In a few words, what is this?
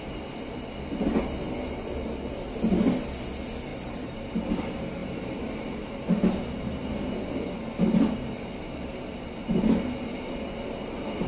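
train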